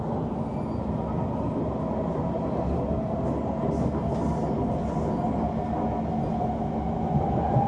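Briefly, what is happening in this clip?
Kawasaki C151 metro train heard from inside the car as it pulls away and gathers speed.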